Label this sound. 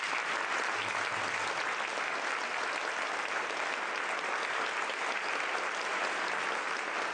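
audience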